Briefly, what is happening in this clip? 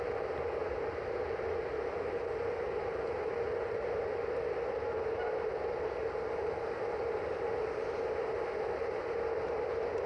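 Electroputere LE5100 class 41 electric locomotive rolling slowly in at the head of a passenger train, giving a steady whirring drone with a humming tone that grows gradually louder as it draws near.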